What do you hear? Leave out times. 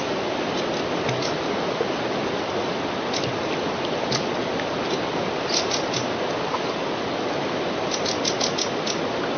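Fast-flowing river rushing steadily.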